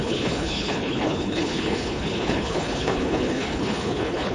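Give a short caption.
New York City subway train on the IRT Lexington Avenue line, running loud and steady in the station with a dense rumble and rapid wheel clatter.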